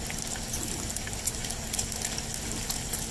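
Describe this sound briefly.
Bacon sizzling and popping on a hot flat-top griddle, a dense steady crackle of spitting fat.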